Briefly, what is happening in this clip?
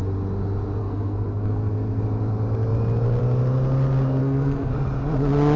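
A motorcycle engine running under way.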